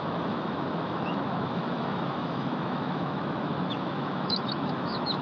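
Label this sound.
bird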